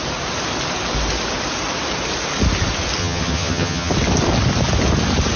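Heavy rain pouring down in a sudden storm, a steady hiss of water. A low rumble comes and goes through the second half.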